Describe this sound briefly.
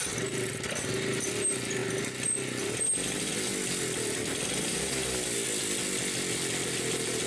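Jawa Babetta 210 moped's small single-cylinder two-stroke engine running.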